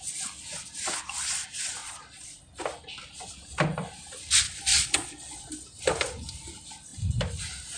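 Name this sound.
wiping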